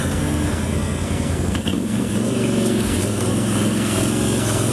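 Can-Am Renegade ATV's V-twin engine running close by under light throttle as the quad moves off along a muddy trail. The pitch shifts slightly about one and a half to two and a half seconds in.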